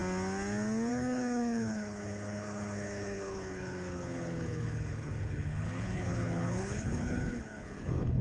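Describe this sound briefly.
Two-stroke engine of a Polaris RMK snowmobile running under throttle in deep powder, its pitch rising and falling again and again as the rider works the throttle through turns.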